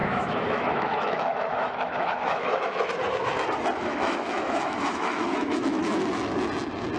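Loud, steady jet noise with a crackling edge from a Eurofighter Typhoon's twin turbofan engines as it flies past, easing slightly near the end.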